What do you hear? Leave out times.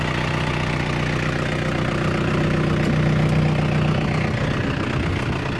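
New Holland TCE50 compact tractor's diesel engine idling steadily.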